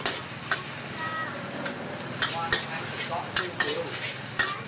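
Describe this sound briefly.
Noodles sizzling in a large metal wok as two metal ladles stir and scrape through them, clacking against the pan in sharp, irregular strikes over a steady hiss.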